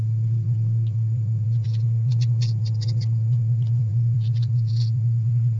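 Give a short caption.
Scissors snipping through burlap fabric in short runs of quick cuts, several pauses between them, over a steady low hum that is the loudest sound throughout.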